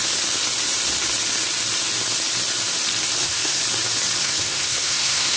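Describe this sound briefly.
Leaf-wrapped dry-shrimp bora sizzling as they shallow-fry in hot oil on a medium flame.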